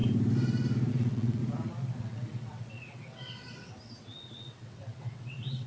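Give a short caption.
Oriental magpie-robin singing in short bursts of quick whistled and chattering notes, with pauses between phrases.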